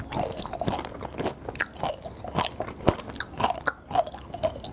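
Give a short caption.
Close-miked chewing and crunching of popping-candy chocolate, with a dense, irregular stream of small crackles and clicks throughout.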